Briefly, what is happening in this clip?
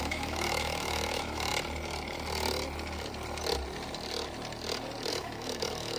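Handheld electric car polisher running steadily, its round buffing pad working compound into the car's paint.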